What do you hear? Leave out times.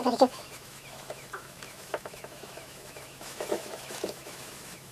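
Short runs of pulsing animal calls.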